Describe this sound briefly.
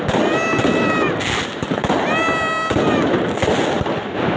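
Fireworks going off overhead: dense, irregular bangs and crackling throughout.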